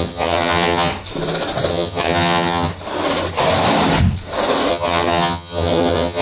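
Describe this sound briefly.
Plastic carpet rake dragged back and forth through thick carpet pile.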